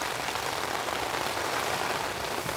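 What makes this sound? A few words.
rain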